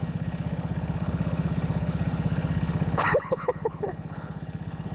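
Go-kart petrol engine idling close by, a rapid, even chugging pulse. About three seconds in, it drops away for under a second under a brief higher-pitched wavering sound, then resumes.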